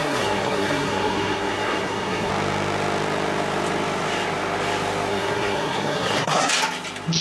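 Microwave oven running with a steady electrical hum while a raw egg in its shell heats, then, about six and a half seconds in, the egg explodes with one sharp, loud bang; the hum drops out just after.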